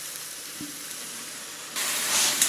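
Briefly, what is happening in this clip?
Beef patties sizzling on the hot ribbed plates of a Silvercrest SKGE 2000 electric contact grill.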